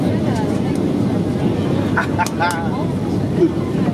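Steady low cabin rumble of a Boeing 737-800 on descent, from its CFM56-7B engines and the airflow, heard from a window seat beside the wing. There are faint voices in the middle and a short louder sound near the end.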